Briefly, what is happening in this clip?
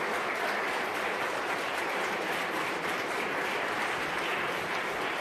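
Audience applauding.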